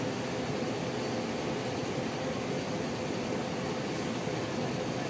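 Parked coaches' diesel engines idling steadily, a continuous rumble with a faint steady hum over it.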